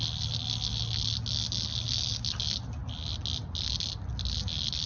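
Dense chorus of insects, a steady high-pitched buzzing with a few brief dropouts.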